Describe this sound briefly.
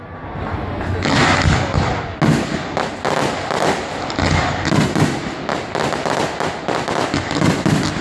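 Aerial firework shells bursting in the sky.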